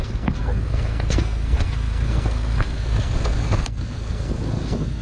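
Wind rumbling on a handheld camera's microphone, with scattered knocks as the camera is handled.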